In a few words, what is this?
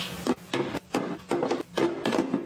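plastic containers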